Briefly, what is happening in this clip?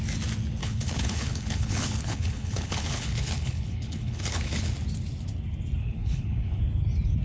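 A basenji puppy's paws digging and scratching in dry pine needles on top of plastic-wrapped pine straw bales.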